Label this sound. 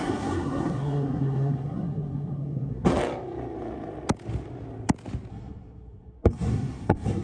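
car exhaust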